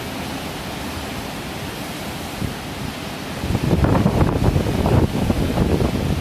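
Rough surf breaking on a rocky shore in high wind, a steady wash of noise. About three and a half seconds in it grows louder and rougher as a gust of wind buffets the microphone.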